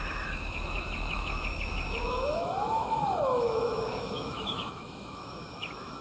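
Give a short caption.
Night bush ambience.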